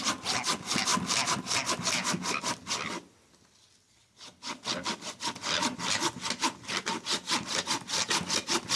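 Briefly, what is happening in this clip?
Hand saw cutting through wood in quick, steady back-and-forth strokes. The sawing comes in several runs with brief pauses.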